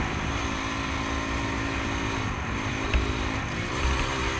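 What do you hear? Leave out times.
Honda CRF four-stroke dirt bike engine under way, its pitch rising and falling repeatedly as the throttle is worked.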